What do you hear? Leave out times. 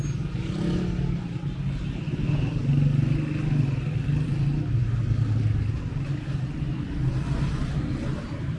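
Street traffic: motor vehicle engines running as vehicles pass on the street.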